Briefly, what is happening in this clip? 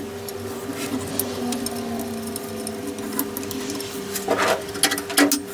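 Small metal parts clicking and tapping as a stud is handled and worked into a cast-iron gearbox housing with a small hand tool.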